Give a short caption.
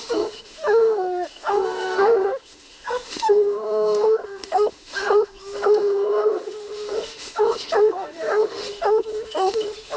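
Pack of Gascon Saintongeois hounds giving tongue on a wild boar's scent line: many voices baying and howling over one another in a near-continuous chorus.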